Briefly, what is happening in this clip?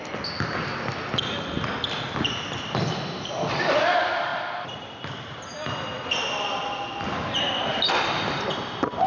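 Basketball bouncing on a hardwood gym floor during a full-court game, mixed with short high squeaks of sneakers and players' shouts, all echoing in a large hall.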